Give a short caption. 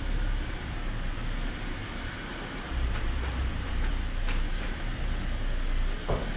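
Jeep Wrangler Rubicon's engine running at a low, steady crawl as the vehicle picks its way slowly over rough ground, with a couple of short knocks late on.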